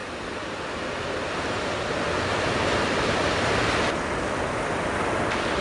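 Ocean surf washing and breaking at a river mouth: a dense, steady rushing of waves that grows louder over the first few seconds.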